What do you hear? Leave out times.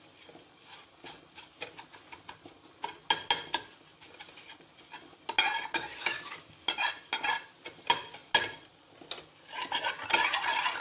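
A metal ladle scraping and clinking against a steel pan as eggs frying in oil are stirred and broken up, over the sizzle of the hot oil.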